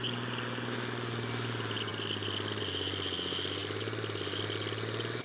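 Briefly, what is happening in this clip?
Farm pulling tractors' diesel engines at full throttle under load as they drag the weight-transfer sled, first a red International.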